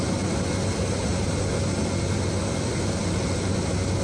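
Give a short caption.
Cessna Caravan's PT6A turboprop engine and propeller droning steadily in cruise, heard inside the cabin: a deep hum with a steady higher tone over it.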